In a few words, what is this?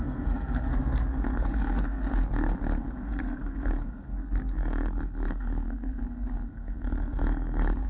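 ATV engine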